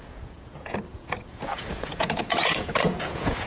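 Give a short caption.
Scattered metallic clicks and clacks of a bolt-action rifle being handled between shots.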